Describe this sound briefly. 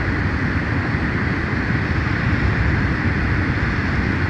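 Steady outdoor background noise.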